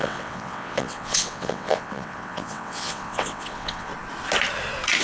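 Large shears snipping and clicking as they cut through a thin black plastic plant pot: a handful of separate sharp snips, the loudest about one and a half seconds in and again about four and a half seconds in.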